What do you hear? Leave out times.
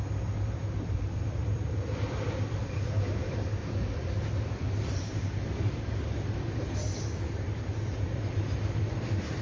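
Passenger train running, a steady rumble with a low hum heard from inside a crowded coach, with a few faint clicks along the way.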